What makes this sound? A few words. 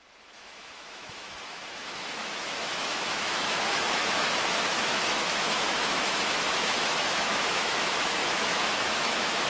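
river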